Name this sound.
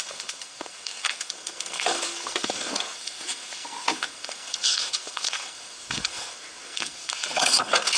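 handling noise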